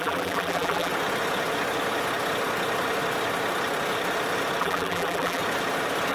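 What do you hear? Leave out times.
Semi truck's diesel engine idling steadily, with the air conditioning on full and its compressor engaged.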